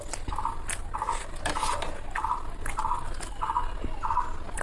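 Close-up chewing and mouth sounds of a person eating chicken biryani, a chew about every two-thirds of a second, with a few sharp clicks of hand or spoon against the plate.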